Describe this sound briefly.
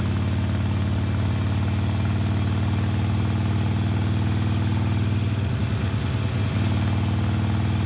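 A 2020 Harley-Davidson Forty-Eight's air-cooled 1200 cc V-twin running steadily under way through Khrome Werks slip-on mufflers, heard from the rider's seat.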